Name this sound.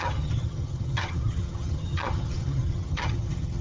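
clock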